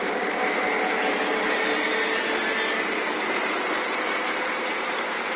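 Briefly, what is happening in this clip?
Model train cars rolling past close by on O-gauge three-rail track: a steady metallic rolling clatter of wheels on the rails, with a faint steady hum underneath.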